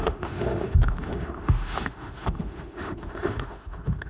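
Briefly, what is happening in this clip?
Cardboard perfume-style packaging being opened by hand.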